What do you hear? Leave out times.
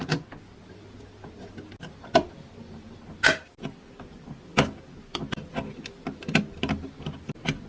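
Clicks, taps and light scraping of thin tinplate parts as a 1940s JEP toy speedboat is taken apart by hand and with pliers.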